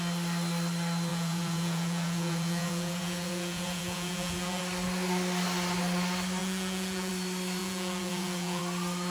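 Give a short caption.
Makita random orbital sander running steadily, fitted with 80-grit sandpaper, sanding a wooden tabletop and the dried wood filler along its edges.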